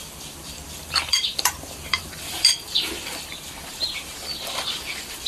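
A spoon clinking against a bowl and the bowl set down on a table: about five sharp clinks between a half and two and a half seconds in, the last the loudest. Birds chirp faintly throughout.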